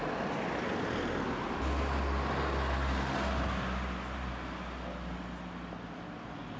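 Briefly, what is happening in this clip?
Cars driving past close by.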